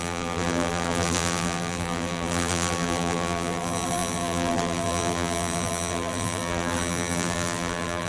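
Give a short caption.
Taiwan Railway EMU3000 electric multiple unit running along the platform of an underground station.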